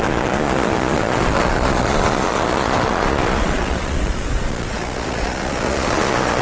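Ocean surf washing in and breaking on the beach: a steady rush of foaming water that eases a little partway through and builds again.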